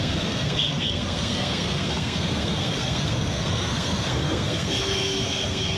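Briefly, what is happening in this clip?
Floodwater rushing through the open crest gates of a dam spillway: a loud, steady rushing noise.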